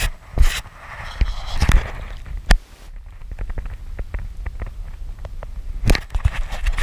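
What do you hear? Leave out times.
Handling noise from fingers fumbling at a body-worn action camera: a few sharp knocks and clicks.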